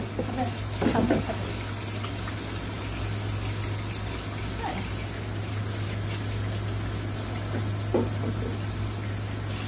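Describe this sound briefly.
Kitchen tap running into a stainless steel sink while hands are washed under it, with a few brief knocks.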